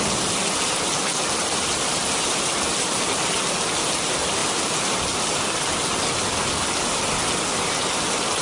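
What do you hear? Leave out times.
A steady, even rushing hiss like heavy rain or escaping steam.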